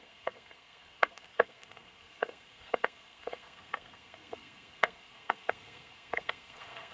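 Irregular light metallic clicks, a dozen or so, as a steel socket on a short extension is turned by hand to run a bolt in.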